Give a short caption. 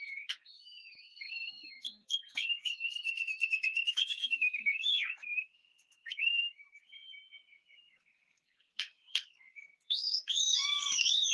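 A pigeon fancier whistling repeatedly to his flock.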